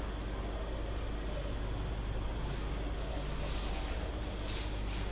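A steady high-pitched whine over a faint low hum, with a few faint soft scrapes in the second half as a wooden spatula pushes grated paneer into the pan.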